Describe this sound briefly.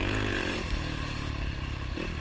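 Motorcycle engine running under way.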